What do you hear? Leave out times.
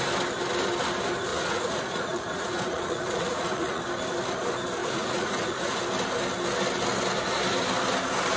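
Brother continuous rover carding and roving machine running steadily, its drums and drives turning with a constant hum as wool is drawn through into roving.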